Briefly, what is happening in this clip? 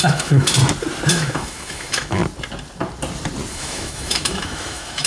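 Irregular sharp metallic clicks and clinks of a hand tool working a torque converter bolt through the access window behind the starter of a 2005 Subaru Outback's engine.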